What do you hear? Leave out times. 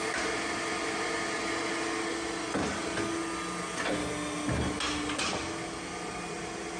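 Polar 115ED hydraulic paper cutter running, its hydraulic pump motor giving a steady hum with a held tone.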